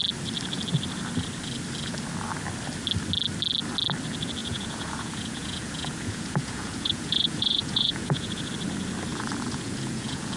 Under Cleveden Road Bridge, Wyndford, Glasgow, UK - The Forth & Clyde Canal 003: Corixidae (water boatmen)
Recorded with an Aquarian Audio H2a hydrophone and a Sound Devices MixPre-3